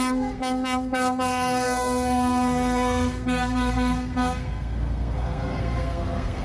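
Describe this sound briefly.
Lorry air horns sounding as a convoy of heavy trucks passes.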